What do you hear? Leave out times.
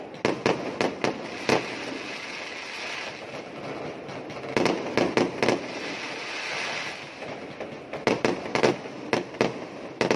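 Aerial fireworks going off in repeated volleys.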